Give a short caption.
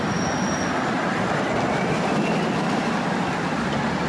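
Steady city street traffic: engines and tyres of passing cars.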